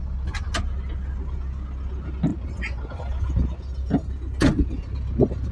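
Low, steady engine drone heard from inside a vehicle's cab while driving, with a handful of short knocks and rattles from the cab, the loudest a little before the end.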